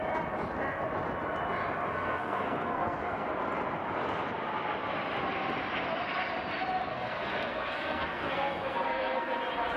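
Jet engines of a formation of display jets flying past, a steady rushing noise with a faint whine that falls slowly in pitch around the middle.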